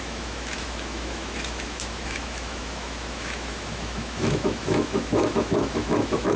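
Scissors cutting through a fabric strip: a few faint snips, then from about halfway a quick run of louder snips, roughly five a second.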